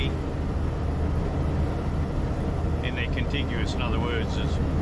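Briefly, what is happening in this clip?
Heavy truck's diesel engine and road noise heard from inside the cab, a steady drone while cruising at highway speed.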